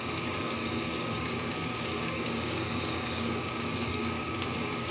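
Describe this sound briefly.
Green beans and meat sizzling in a nonstick wok, stirred with a wooden spatula.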